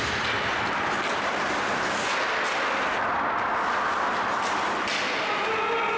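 Ice hockey rink sound during play: a steady, loud, noisy wash with a few sharp knocks, as of skates, sticks and puck on the ice.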